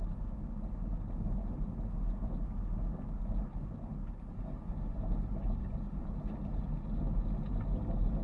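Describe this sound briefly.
Car engine and tyre noise heard from inside the cabin while driving steadily, a low drone with a faint wavering engine note.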